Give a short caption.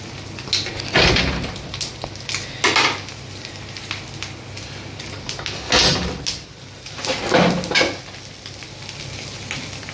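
Ostrich egg frying in butter on a large tawa griddle, sizzling steadily.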